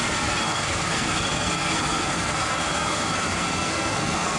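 Kitchen tap running steadily into a large metal pot.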